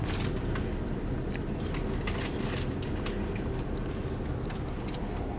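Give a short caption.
Light clicks and ticks, many and irregular, over a steady low hum.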